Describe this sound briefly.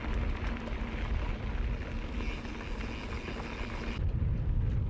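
Wind buffeting a handlebar-mounted camera's microphone while a mountain bike rolls over dirt paths and tarmac, with scattered knocks and rattles from the bike over bumps.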